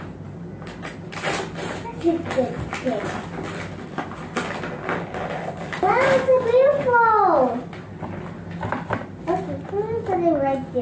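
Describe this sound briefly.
A young girl's voice, with no clear words, over gift wrapping paper crackling and tearing as she opens a present.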